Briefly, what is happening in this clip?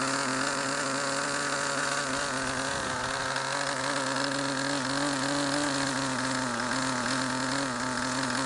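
SuperTigre G51 two-stroke glow engine with a muffler, turning a 10x6 propeller on a test stand, running steadily at about 8,150 rpm with a slight waver in pitch. It is still being broken in after a rebuild and is run below its peak setting.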